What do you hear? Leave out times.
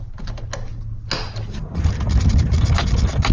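Ratchet wrench clicking as it turns the screw of a pulley installer tool, pressing the pulley onto the power steering pump shaft.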